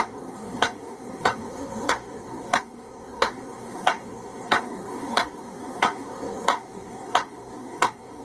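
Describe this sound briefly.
Blacksmith's hand hammer striking a red-hot 3/4-inch rebar bar on an anvil, drawing it down to a taper.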